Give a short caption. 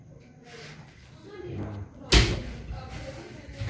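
Wardrobe cabinet doors being opened and shut.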